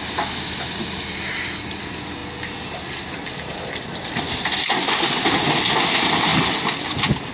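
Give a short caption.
Caterpillar 320D3 excavator running under load while loading broken rock into a dump truck, with the rock crashing and rumbling into the truck's steel body in several loud bursts over the steady drone of the diesel engine and hydraulics.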